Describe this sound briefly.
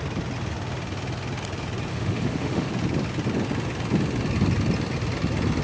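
A tour boat's engine running steadily while the boat is under way.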